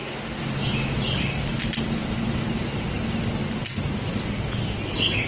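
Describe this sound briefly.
Light clicks of small metal carburetor parts handled and fitted together by hand, with a few sharper clicks scattered through. A bird chirps in short falling notes, in groups of two or three, in the background.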